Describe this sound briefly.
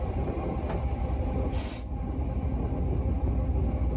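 Loaded freight train rolling, heard from between two cars at the coupler.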